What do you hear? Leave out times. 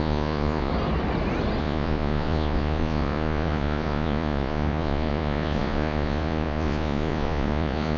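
Steady outdoor city background noise: a low, even rumble of distant traffic and urban hum, with faint small chirps and ticks scattered through it.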